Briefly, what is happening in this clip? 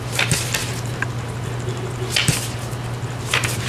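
Quick, sharp scratches of a drawing tool stroked across paper, a handful of separate strokes.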